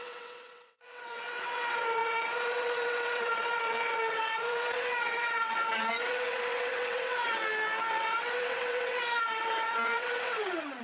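A belt sander runs briefly; after a cut, a router table with a bearing-guided roundover bit runs with a steady high hum, its pitch sagging slightly each time the wood is fed into the bit. About ten and a half seconds in it is switched off and winds down in pitch, and a single knock follows.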